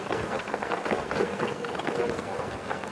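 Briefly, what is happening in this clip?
Wind buffeting the microphone on a moving mountain bike, over the crunch of tyres rolling on loose gravel and the frame and parts rattling with dense small clicks.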